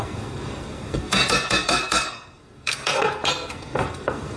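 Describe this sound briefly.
Batter being stirred by hand in a ceramic bowl, the utensil scraping and clinking against the bowl.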